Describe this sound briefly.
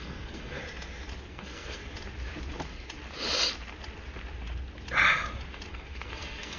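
Movement along a dry dirt trail covered in leaves and pine needles: a steady low rumble on the microphone, with scattered, irregular crunches and clicks from the leaf litter.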